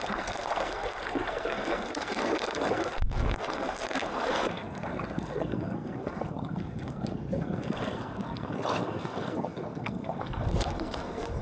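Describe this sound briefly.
Seawater sloshing and gurgling among concrete tetrapods, in irregular splashes.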